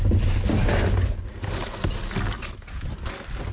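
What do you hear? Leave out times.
Wind buffeting the microphone with a low rumble, mixed with irregular rustling and knocks as rubbish is rummaged through in a bin.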